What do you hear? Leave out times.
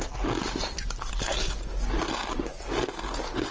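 Close-miked crunching of crushed ice being bitten and chewed.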